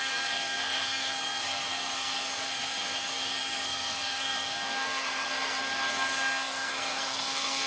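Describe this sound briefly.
Hand-held hair dryer running steadily on damp hair, a continuous blowing rush with a faint motor whine. It grows slightly quieter and louder again a few times as it is moved around the head.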